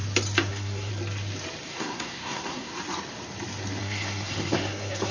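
Diced potatoes frying in oil in a kadhai, a faint sizzle, with a few light clicks and scrapes of a spatula stirring them near the start and again near the end. A low steady hum drops out about 1 s in and comes back about 3 s in.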